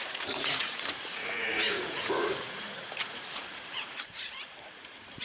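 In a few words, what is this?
calf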